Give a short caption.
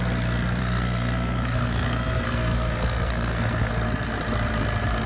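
Massey Ferguson 178 tractor's four-cylinder Perkins diesel engine running steadily at full throttle under the load of ploughing.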